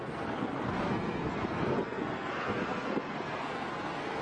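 Steady road traffic passing on a busy city street, with wind buffeting the microphone.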